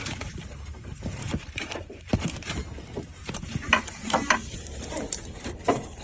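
Rubber coolant hose being twisted and worked by a gloved hand to break it free of a rusty metal coolant pipe: scattered rubbing, creaking and light knocks. The hose is stuck fast and does not come off easily.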